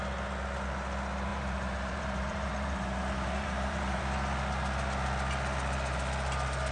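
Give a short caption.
Farm tractor engine running steadily as the tractor drives across the field with a fertilizer broadcaster mounted behind.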